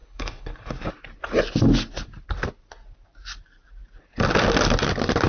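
Tarot cards shuffled by hand: light taps and slides as the deck is squared, a thump about one and a half seconds in, then a riffle shuffle from about four seconds in, the cards flicking rapidly for just over a second.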